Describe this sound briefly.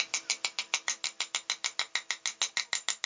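Small hammer tapping a ball bearing into the hub of a ceiling fan's metal end cover.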